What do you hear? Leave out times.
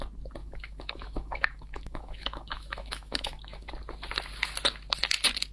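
Close-miked mouth sounds of a person sucking and chewing jelly squeezed from a stick sachet: a steady run of wet clicks and smacks.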